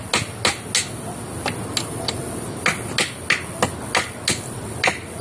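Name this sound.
hammer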